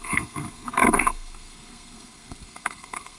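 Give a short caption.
Handling noises inside a canoe.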